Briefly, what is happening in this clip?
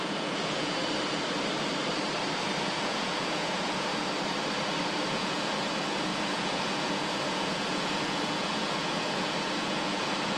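Steady cockpit noise of a jet aircraft in flight: the rush of engine and airflow heard inside the canopy, with a faint high whine held throughout.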